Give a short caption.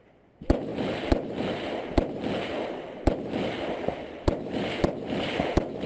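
A string of semi-automatic rifle shots fired fast in groups: pairs and runs of sharp cracks with short pauses between.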